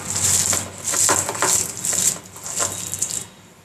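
Hand squeezing and mashing boiled sweet potato in a stainless steel bowl: a run of irregular squishing, rubbing strokes that stops about three and a half seconds in.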